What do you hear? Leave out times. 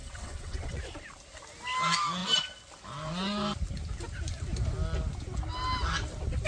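A pen of wild boars, piglets and chickens calling at feeding time.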